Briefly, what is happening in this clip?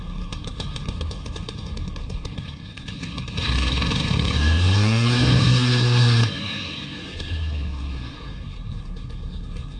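Two-stroke petrol disc cutter cutting a concrete kerb.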